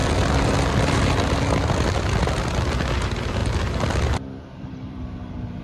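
Royal Enfield Classic 350 Reborn's 349 cc single-cylinder engine running hard at speed in a drag run, under heavy wind rush on the microphone. About three and a half seconds in, the wind noise drops away sharply, leaving a quieter engine hum.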